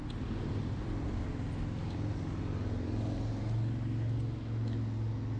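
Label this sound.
electric scooter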